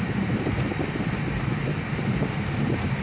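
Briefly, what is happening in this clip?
Steady road and engine noise inside the cabin of a car driving along a highway, swelling a little now and then.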